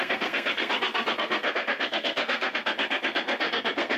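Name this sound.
steam locomotive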